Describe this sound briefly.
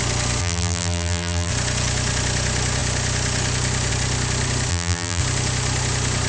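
Old tractor engine running steadily as the tractor drives along carrying a wrapped bale on its front loader.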